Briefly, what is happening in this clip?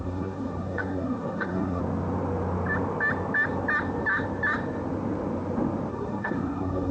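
Titanium-over-slate turkey pot call worked with a striker: a few single clucks.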